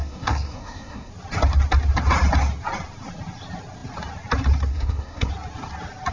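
Computer keyboard keys clicking in four short bursts of typing, with a low rumble under each burst.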